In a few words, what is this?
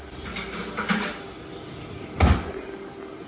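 simmering pot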